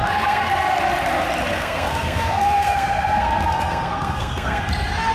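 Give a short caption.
Basketball game sounds on a hardwood gym floor: the ball bouncing as it is dribbled and passed, with players calling out to each other.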